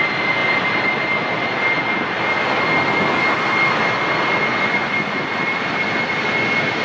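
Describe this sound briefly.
Boeing 747-8F freighter's four GEnx jet engines.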